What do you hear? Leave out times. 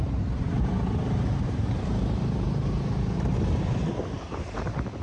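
Motorcycle riding through city traffic: engine running and swelling as it speeds up and eases off, over a steady road noise.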